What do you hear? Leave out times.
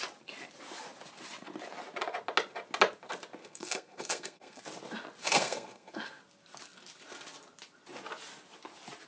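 Cardboard shipping box being handled and pulled open by hand: irregular crinkling, scraping and tearing of cardboard.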